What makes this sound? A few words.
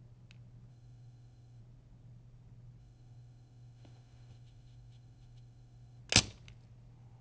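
solder sucker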